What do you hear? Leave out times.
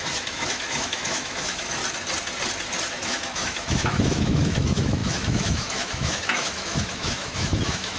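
Carton batch-coding machine, a friction-feed contact coder, running and feeding cartons off a stack: a steady, rapid mechanical clatter with a hum.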